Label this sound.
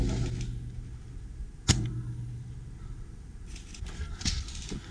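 airsoft gun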